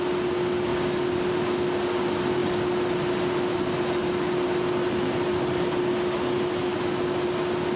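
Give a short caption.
BR Class 37 diesel-electric locomotive running along the line, heard from its cab: a loud, steady engine drone with a strong steady hum, mixed with running noise.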